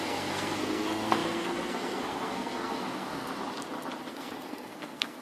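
Steady rushing outdoor background noise that slowly fades toward the end, with a faint hum early on and a few light clicks.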